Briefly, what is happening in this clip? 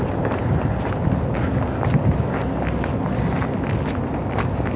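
Footsteps of a person walking along a paved lane strewn with dry leaves.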